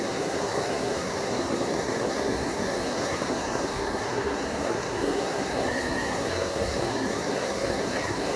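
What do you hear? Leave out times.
Water pouring over a low river weir: a steady, unbroken rushing.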